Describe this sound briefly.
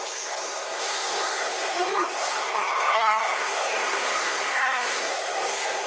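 An engine running, its pitch rising and falling as it is revved.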